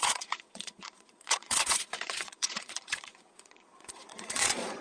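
Scattered clicks and knocks of hard plastic as a snowmobile's plastic console is worked back into place, loudest about two seconds in and again near the end.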